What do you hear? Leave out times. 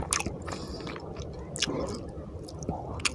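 A person chewing a mouthful of rice and fish curry eaten by hand, with wet squishing and an irregular stream of sharp mouth clicks.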